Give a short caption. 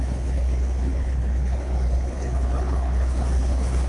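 Vehicle ferry under way: its engine running with a steady low drone, mixed with wind rumbling on the microphone.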